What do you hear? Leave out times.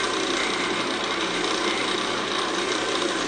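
Vertical band saw running and cutting small yellow plastic parts, a steady noisy buzz of blade through plastic whose tone changes abruptly a few times. Before it starts, four short high tones.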